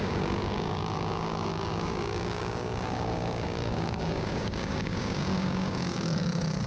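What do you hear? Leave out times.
Go-kart engines running at racing speed, heard from onboard a kart, steady, with the engine pitch rising and falling slowly through the corners.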